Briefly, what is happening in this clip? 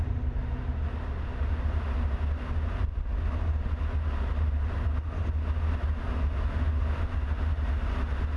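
Car driving on an open road, heard from a hood-mounted camera: a steady low rumble with road and wind noise.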